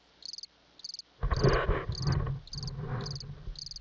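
Night insects chirping in short, high, evenly spaced trills, about two a second. About a second in, a loud rough noise, heaviest low down, covers them for about two seconds.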